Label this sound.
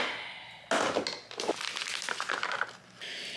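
rice pouch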